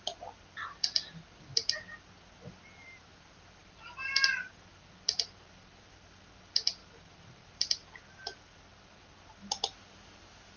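Computer mouse clicks, about a dozen, many as quick press-and-release pairs, made while selecting planes and confirming each power-copy instance in CATIA. About four seconds in there is one short high-pitched cry lasting about half a second.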